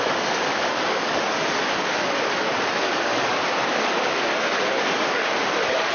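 Steady wash of ocean surf, an even rushing noise that doesn't let up.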